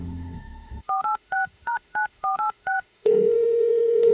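Telephone keypad dialling: about ten quick touch-tone beeps, each a two-note chord, as a number is keyed in. Then a single steady low line tone comes on and holds for about two seconds as the call goes through.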